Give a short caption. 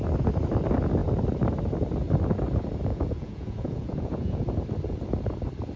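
Wind buffeting the microphone.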